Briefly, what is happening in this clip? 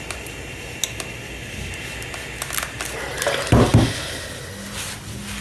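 Steam iron worked over a folded cotton hem with a faint steady hiss and a few small clicks.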